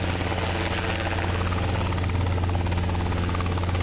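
Robinson R22 helicopter hovering just off the ground: the steady drone of its piston engine and the rapid, even chop of its main and tail rotors at hover power.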